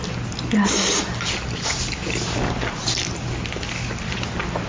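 A person slurping up a forkful of cream spaghetti: one loud slurp about a second in, then softer chewing and mouth sounds.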